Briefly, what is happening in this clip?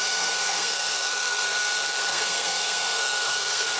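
Shop vacuum running steadily as dust extraction on a Kreg K4 pocket-hole jig: an even hiss with a faint high whine.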